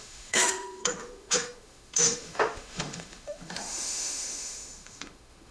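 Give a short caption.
Clinks and knocks of steel tooling being handled in a lathe's four-jaw chuck: the boring head is turned on its shank and the chuck key works the jaws.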